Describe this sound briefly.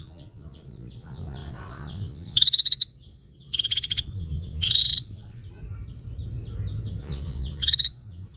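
Scaly-breasted bulbul calling.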